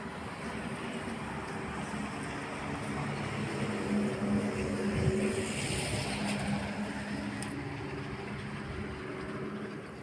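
A motor vehicle's engine running with steady noise, growing louder to a peak about halfway through and fading toward the end.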